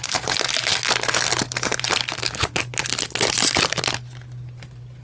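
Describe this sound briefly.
Foil Pokémon booster pack wrapper crinkling as it is handled and torn open by hand, with many sharp crackles.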